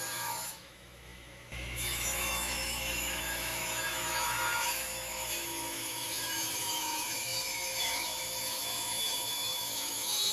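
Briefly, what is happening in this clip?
Table saw cutting a hardwood board as it is fed through with a push block: a steady loud sawing noise over the hum of the saw's motor.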